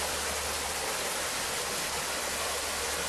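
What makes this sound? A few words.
stream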